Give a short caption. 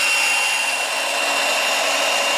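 Chainsaw cutter head of a radio-controlled Liebherr R970 excavator sawing through a log: a high electric whine that dips in pitch again and again as the chain bites into the wood.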